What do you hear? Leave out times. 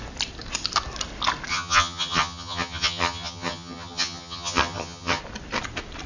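Close-miked eating of jjajangmyeon noodles in thick black bean sauce: wet chewing and mouth smacks in quick succession.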